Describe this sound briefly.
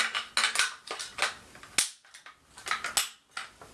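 Sharp metallic clicks and clacks of a Smith & Wesson M&P15 rifle's upper and lower receivers and AeroKnox takedown pins being worked by hand, about a dozen in all.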